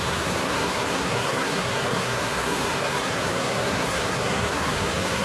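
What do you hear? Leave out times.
Small waterfall: stream water pouring and splashing over a low ledge in a steady, unbroken rush.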